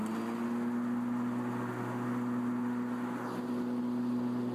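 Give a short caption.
Mower deck of an electric-converted lawn tractor, driven by a Motenergy ME1004 motor, as the blades are engaged.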